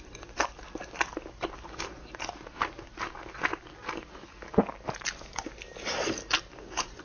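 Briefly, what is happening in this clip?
Close-miked biting and chewing of a crispy fried piece of food.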